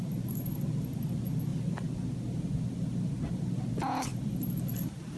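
Steady low hum of a quiet room, broken about four seconds in by one brief noise up close as a cat comes right up against the camera.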